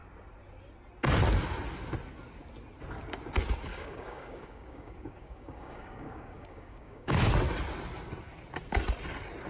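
Aerial firework shells bursting overhead: two loud booms, each dying away in a long rolling echo, each followed a couple of seconds later by a sharper, shorter bang.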